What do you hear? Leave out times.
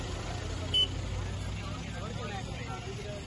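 A vehicle engine idling steadily.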